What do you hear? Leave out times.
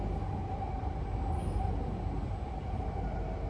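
Kawasaki C151B metro train heard from inside the carriage: a steady rumble with a motor whine slowly falling in pitch as the train slows.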